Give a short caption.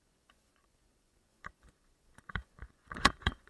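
Mountain bike clattering and rattling down a rough, rocky singletrack: irregular knocks and rattles as the wheels hit loose stones.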